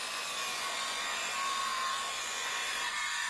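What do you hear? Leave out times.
Circular saw cutting a kerf along the bottom edge of a solid cedar door: a few short bursts on the trigger.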